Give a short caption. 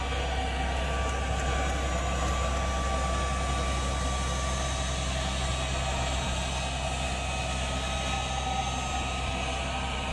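Tractor engine running steadily, with a low drone and a thin steady whine over it.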